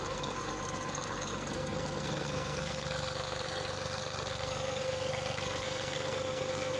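Tractor diesel engine running steadily at low revs, driving a tubewell pump through its PTO shaft, with a steady tone running above the engine note.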